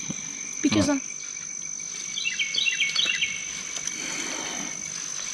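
Insects droning steadily at two high pitches, with a bird singing a quick run of falling notes about two seconds in. A brief voice sound comes about half a second in.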